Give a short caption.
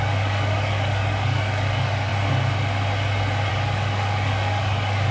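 Commercial bakery dough mixer running steadily, its motor giving a constant low hum while the dough hook kneads a heavy batch of bread dough in a steel bowl.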